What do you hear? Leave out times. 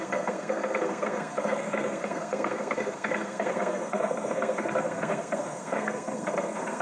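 Top Fuel Harley drag bike's V-twin engine running at a steady, rough idle with a rapid, uneven beat and no revving.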